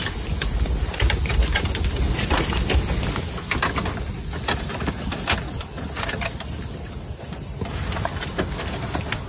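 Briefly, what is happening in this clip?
Small twig campfire crackling.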